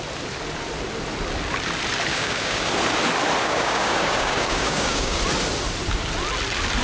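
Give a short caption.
Sea waves breaking and washing on the shore.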